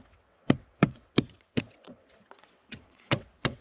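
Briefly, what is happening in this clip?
Hatchet chopping along a wooden stick, shaping it into a digging stick.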